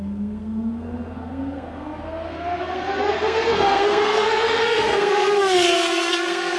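Formula Renault 3.5 single-seater race car engine accelerating, its note climbing steadily and growing louder as the car approaches. It passes close about five and a half seconds in, at its loudest, and the pitch drops as it moves away.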